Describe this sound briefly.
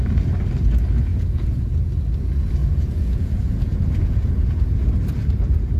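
Vehicle driving on a rough dirt road, heard from inside the cabin: a steady low rumble of engine and tyre noise.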